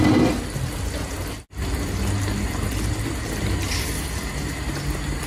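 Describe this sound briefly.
Sauce simmering and bubbling in a frying pan on a gas hob.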